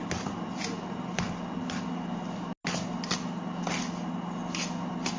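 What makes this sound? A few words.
spoon and bowl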